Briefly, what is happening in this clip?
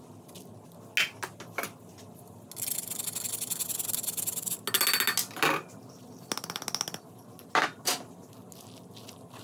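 Metal fork clinking and scraping against a glass mixing bowl as spinach, ricotta and grated cheese are stirred together, in a scattering of sharp clicks.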